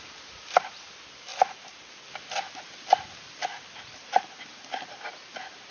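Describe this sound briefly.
Hammered steel cleaver chopping laksa leaves on a round wooden board.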